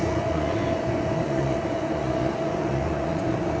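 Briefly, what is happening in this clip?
A steady machine hum, with two steady tones over a low rumble.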